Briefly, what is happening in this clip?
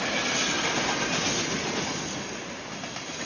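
Freight train of hopper, tank and box cars rolling past at speed, steel wheels clattering over the rail joints, with a thin high wheel squeal.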